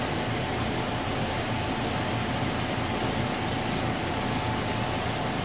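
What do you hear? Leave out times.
A robotic welder welds rebar to a steel bearing plate.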